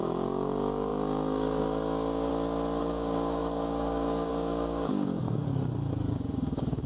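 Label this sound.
motorcycle engine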